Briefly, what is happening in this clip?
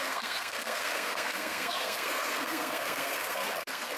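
River water splashing and swishing as a person wades through it pushing a large floating iron wok.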